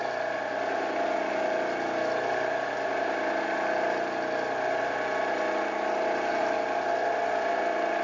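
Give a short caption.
Jet bench grinder running with a steady hum.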